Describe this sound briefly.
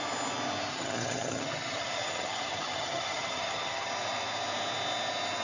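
Electric hand mixer running at a steady whine, its twin beaters whisking a thin egg, sugar and oil batter.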